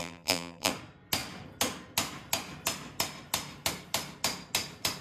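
Hammer striking a dull chisel set against the tabs of a Briggs & Stratton starter clutch: about fifteen sharp metal-on-metal blows, roughly three a second, each with a short ring, to knock the clutch loose from the flywheel.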